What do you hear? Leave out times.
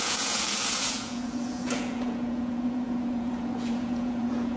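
Wire-feed (MIG) welder laying beads on a steel frame.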